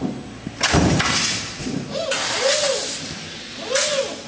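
Stamping press with a one-bar transfer system running through its automatic cycle: the transfer drive gives short rising-and-falling whines, and twice, about three seconds apart, a press stroke comes as a thud with a burst of hiss.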